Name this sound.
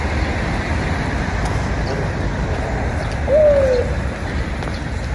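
dove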